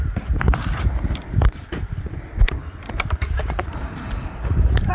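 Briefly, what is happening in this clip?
Footsteps moving through woodland undergrowth, with irregular sharp snaps and knocks.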